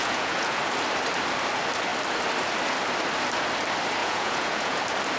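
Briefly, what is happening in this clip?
Heavy rain falling steadily, with scattered ticks of individual drops striking nearby surfaces.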